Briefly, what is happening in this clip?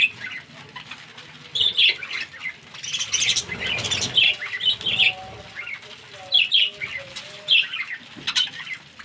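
A flock of budgerigars chirping and chattering without a break, short warbling calls overlapping each other.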